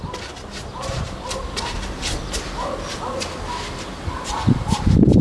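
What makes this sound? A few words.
footsteps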